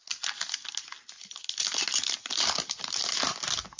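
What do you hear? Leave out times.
Trading-card pack wrapper crinkling and tearing open in several bursts of rustling, with faint clicks of cards being handled in between.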